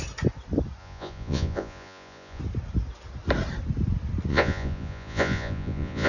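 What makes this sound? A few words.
knocking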